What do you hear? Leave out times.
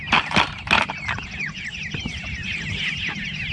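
A flock of four-week-old meat chickens peeping continuously, many short falling chirps overlapping.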